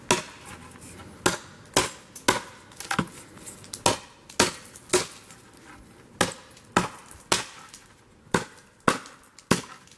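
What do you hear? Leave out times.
Paracord-handled War Hawk tomahawk chopping into an upright wooden post.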